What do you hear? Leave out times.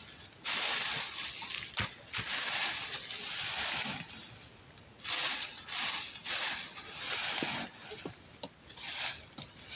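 A rake scraping and rustling through dry oak leaves in repeated, irregular strokes as the leaves are gathered.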